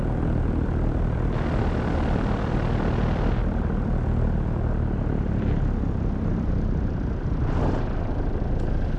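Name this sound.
paramotor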